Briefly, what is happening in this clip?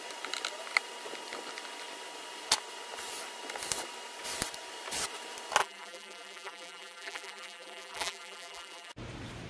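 Scattered light clicks and knocks of hands handling screws, a driver bit and the plastic shop-vac housing, with a few short scuffing noises, over a steady faint hiss and whine.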